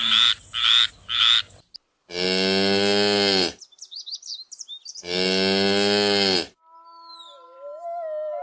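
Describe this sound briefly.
A run of animal calls.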